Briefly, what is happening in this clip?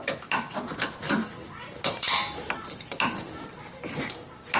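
Screwdriver clicking and scraping against the metal crimp clamp on a steering rack bellows boot as the crimped section is twisted loose: irregular sharp metallic clicks.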